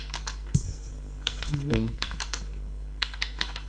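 Computer keyboard keys clicking in irregular runs as a line of code is typed, over a steady low hum. A brief murmur of voice comes about two seconds in.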